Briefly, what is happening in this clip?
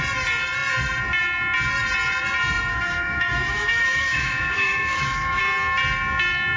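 Processional marching band of trumpets and cornets playing a march, the brass holding long, steady chords that shift only now and then.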